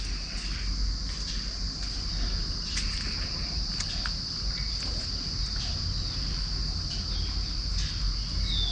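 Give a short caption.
Steady, high-pitched chorus of insects droning without a break.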